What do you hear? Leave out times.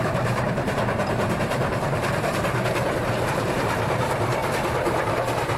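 Two QJ class 2-10-2 steam locomotives double-heading a train, their rapid exhaust beats growing steadily louder as they approach, working hard.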